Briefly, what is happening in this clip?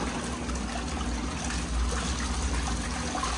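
Costway portable mini washing machine on its wash cycle: the motor hums while water and a towel slosh in the tub.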